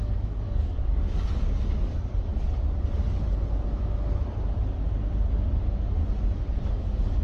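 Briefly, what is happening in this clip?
Wrightbus GB Hawk single-deck bus under way, heard from inside the rear of the saloon: a steady low rumble of engine and road.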